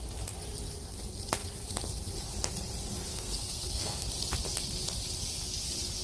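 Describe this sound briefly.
Sausage slices sizzling in a metal bush box lid used as a fry pan over an open wood fire, with occasional sharp pops. The sizzle grows a little louder.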